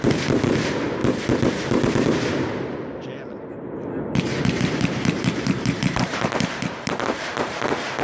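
Multi-shot consumer firework cake firing: a fast run of launches and cracking bursts, a lull of about two seconds just before the middle, then a second rapid volley that ends shortly before the close.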